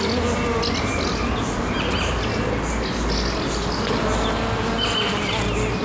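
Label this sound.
honeybee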